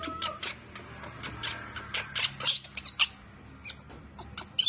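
A baby monkey squeaking: many short, high-pitched squeaks in quick succession over a low, steady hum.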